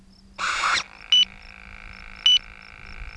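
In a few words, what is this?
servo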